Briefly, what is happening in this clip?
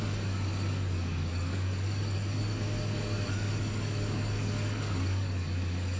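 Tractor engine running steadily under load, a loud low drone heard from inside the closed cab.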